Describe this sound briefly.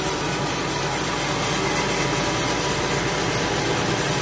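Band sawmill cutting lengthwise through a cempedak log to take off a wide slab. The blade makes a steady, loud sawing noise through the wood, with the machine's motor running underneath.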